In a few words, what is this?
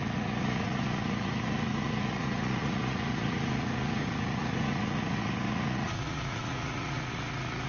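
lawn mower engine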